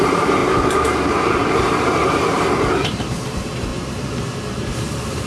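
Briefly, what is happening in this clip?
Restaurant wok burner roaring steadily under a wok, with a few light clinks of a metal ladle against the wok.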